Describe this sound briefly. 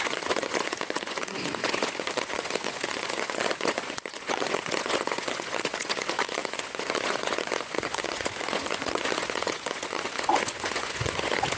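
Steady, dense crackling patter of many fine ticks, like rain on leaves. No chainsaw engine is running.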